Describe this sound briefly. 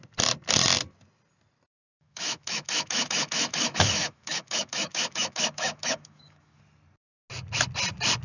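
Cordless drill driving speaker mounting screws in three runs.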